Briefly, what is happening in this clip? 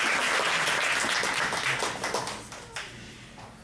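An audience applauding.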